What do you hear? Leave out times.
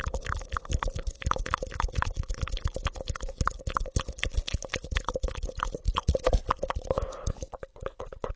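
Cupped mouth sounds made into a black cone held over the microphone: rapid lip and tongue clicks and pops.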